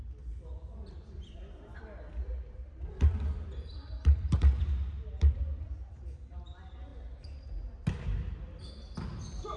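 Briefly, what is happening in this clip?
A volleyball being struck again and again during a rally in a gymnasium, with sharp hits of the ball ringing in the hall among the players' shouts and calls.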